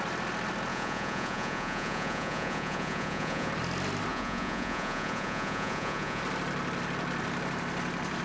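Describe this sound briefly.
Small Yanmar YM1401D tractor's diesel engine running steadily while the tractor is driven.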